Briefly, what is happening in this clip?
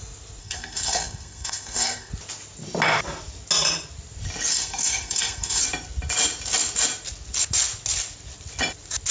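Toast being handled and buttered: many short scrapes and taps of a table knife against toast and a ceramic plate.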